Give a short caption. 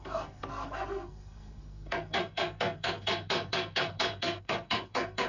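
Hand file rasping on the nickel-silver crossguard of a knife held in a vise.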